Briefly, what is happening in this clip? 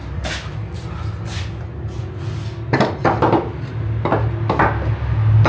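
Green-glazed clay dizi pots knocking and clinking against each other and the steel tray as they are set down and shifted one at a time. The knocks come at an irregular pace over a low, steady hum.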